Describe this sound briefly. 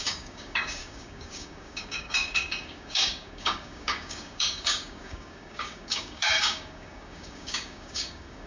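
Metal clicking and clinking from a small bottle-jack hydraulic bench press being worked by hand: two bursts of rapid clicking.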